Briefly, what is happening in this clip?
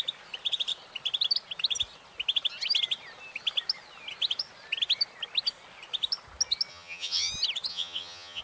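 Goldfinch singing: a fast, unbroken stream of high twittering chirps and trills, with a few faint low thumps.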